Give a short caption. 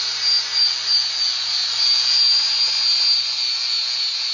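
Angle grinder running against the steel frame rail of a BMW E36, grinding down rough weld beads.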